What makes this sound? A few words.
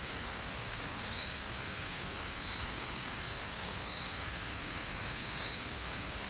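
insects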